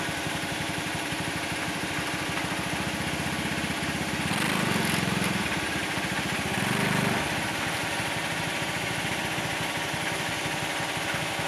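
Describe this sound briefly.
Lifan 110cc single-cylinder four-stroke motorcycle engine in a homemade utility vehicle, running steadily at idle and revved up briefly a few times. A few short knocks are heard over it.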